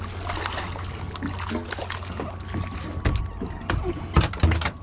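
Steady wash of water against the boat, then from about three seconds in a quick run of sharp knocks and heavy thumps as a gray triggerfish is swung aboard and flaps on the boat's deck.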